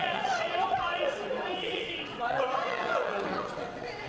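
Speech only: an audience member talks from the crowd, away from the microphone, over background chatter.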